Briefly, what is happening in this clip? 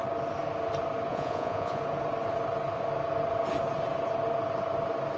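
A steady hum holding one constant mid-pitched tone.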